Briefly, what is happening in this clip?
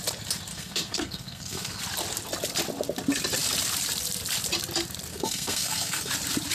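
Stainless-steel plates and pots being washed under a hand pump: water splashing and running, with frequent sharp clinks of steel dishes knocking together.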